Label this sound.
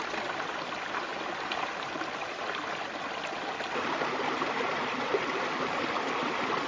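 stream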